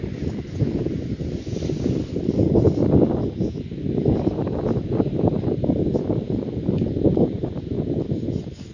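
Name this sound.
wind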